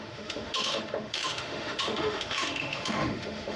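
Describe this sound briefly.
Irregular metallic clicks and clinks of steel clutch-pack parts and retaining clips being worked loose by hand inside an automatic transmission case, some ringing briefly.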